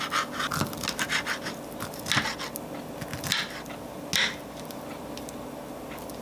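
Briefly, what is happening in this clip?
A kitchen knife cutting an avocado on a wooden board and ceramic dishes and utensils clinking, in scattered knocks and clinks.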